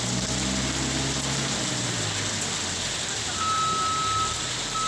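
Steady rain falling on a street, with a low engine hum in the first couple of seconds. About three and a half seconds in, a vehicle's reversing alarm starts, sounding long beeps about once a second.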